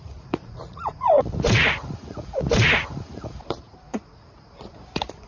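Two hard slaps about a second apart, followed by several sharp knocks and scuffling as two people grapple over a wooden table.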